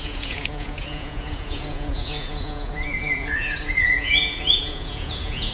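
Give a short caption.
An insect buzzing steadily with a slightly wavering pitch.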